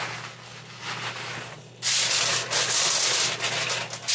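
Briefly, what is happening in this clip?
Aluminium foil being folded and crimped shut around a food pouch.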